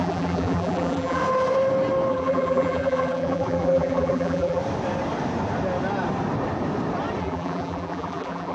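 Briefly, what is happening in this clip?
Bernina Express train running, a steady rumble heard from inside the carriage.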